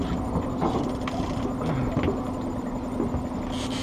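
Boat's outboard motor running steadily at low trolling speed, an even hum, with a brief hiss near the end.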